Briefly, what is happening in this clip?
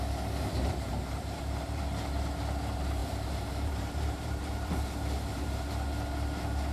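Tractor engine running at a steady speed while powering a five-fan paddy thresher, giving a loud, steady, deep drone.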